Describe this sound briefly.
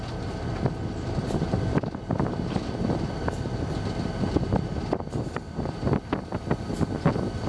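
CNW 6847 diesel locomotive under way, heard from inside its cab: a steady engine rumble with a constant whine, and irregular clacking of the wheels over the rail joints.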